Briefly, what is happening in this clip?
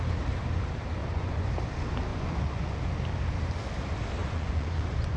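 Steady wind noise on the microphone, with the sea washing against shore rocks beneath it.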